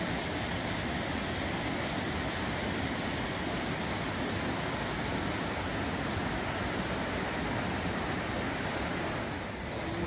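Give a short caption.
Whitewater rapids of the Deschutes River.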